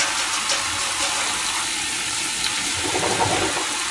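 Cabbage steam-frying in oil under the lid of a frying pan: a steady sizzle and hiss as the cabbage gives up its water, with a few faint ticks and a brief rattle about three seconds in.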